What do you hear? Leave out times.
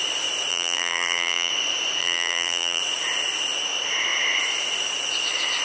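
Insect chorus.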